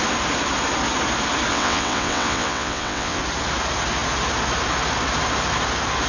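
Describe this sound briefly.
Loud, steady din of a Burmeister & Wain seven-cylinder two-stroke marine diesel running, close up in its engine room.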